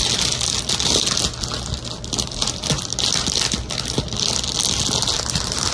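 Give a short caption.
Plastic packaging bag crinkling and rustling continuously, a dense run of small crackles, as a boxed item is pulled out and unwrapped.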